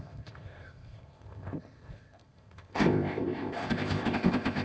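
An old Volkswagen Beetle's air-cooled flat-four being cranked on the starter. The sound begins suddenly about three seconds in and goes as a rapid, even churning. The engine turns over but does not catch.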